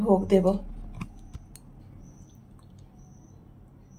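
A woman speaks briefly, then a few faint sharp clicks and a quiet stretch of room tone.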